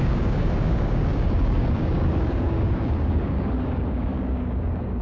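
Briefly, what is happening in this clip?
A long, loud, rumbling creature roar with a wavering growl in it, slowly fading out.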